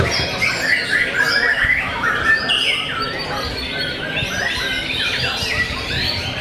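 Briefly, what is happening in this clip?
Several caged white-rumped shamas singing at once, a dense run of overlapping rapid whistles, trills and chirps.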